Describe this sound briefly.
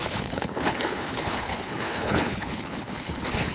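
Plastic instant-noodle packet crinkling as crushed dry noodles are poured from it into a pan, the dry pieces rattling down onto the chopped vegetables.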